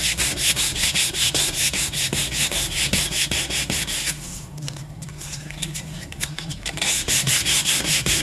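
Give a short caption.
Split piece of reed cane being sanded on its inside with fine-grit sandpaper.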